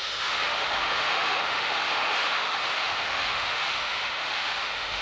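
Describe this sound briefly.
Steady rushing hiss of a Falcon 9 rocket venting vapour on the launch pad during the final countdown.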